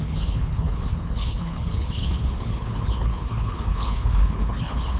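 Small songbirds chirping, short calls about every second, with a few thin, high held notes. A steady low rumble sits underneath.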